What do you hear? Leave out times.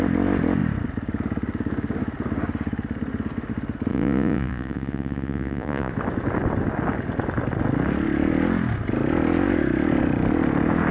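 Dirt bike engine running under constantly changing throttle on a rough woodland trail, with clatter and knocks as the bike bounces over the ground.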